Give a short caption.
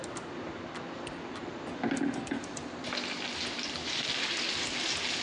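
Food frying in a hot pan.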